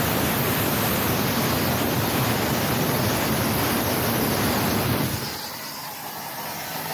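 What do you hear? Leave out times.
Everlast Power Plasma 82i plasma torch cutting half-inch steel plate: a loud, steady hiss.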